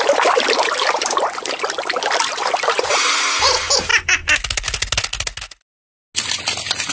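Rapid dry clicking and crackling, with a run of sharper separate clicks and a brief full break of silence near the end.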